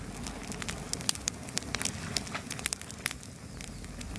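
Wood campfire burning: sharp, irregular crackles and pops, several a second, over a steady low rush of flame.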